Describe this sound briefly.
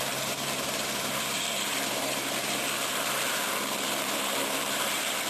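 Light single-engine helicopter of the AS350 Écureuil type running.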